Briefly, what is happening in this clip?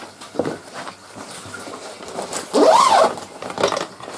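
Handling noise: fabric rustling with scattered clicks, taps and knocks as a fishing rod is fetched and handled.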